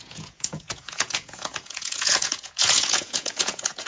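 Foil wrapper of a Panini Prizm baseball-card hanger pack being crinkled and torn open by hand, crackling in quick irregular bursts, loudest around the middle.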